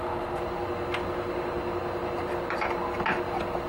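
Light clicks and knocks from hands handling a PVC fitting clamped between wood blocks in a bench vise: a few scattered taps, the sharpest about three seconds in, over a steady low hum.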